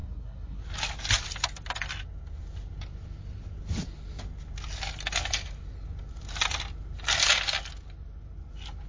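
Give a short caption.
About eight short bursts of rattling and clinking from the bullet-holed cable modem as it is handled, with broken bits loose inside its plastic case.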